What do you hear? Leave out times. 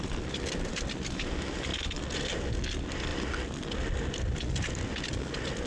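Bicycle tyres rolling over crunchy, frozen snow, giving a run of irregular crackles and crunches over a low rumble.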